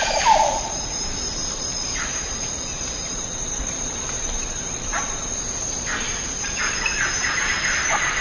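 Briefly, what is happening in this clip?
Outdoor ambience of insects trilling steadily at a high pitch.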